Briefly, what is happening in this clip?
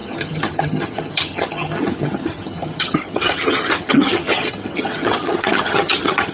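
Close-up eating by hand: soft chewing and lip smacks with small scattered clicks.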